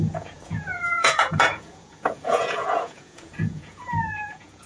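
Kittens meowing: a few short calls that fall in pitch, with a couple of sharp clicks about one and a half seconds in.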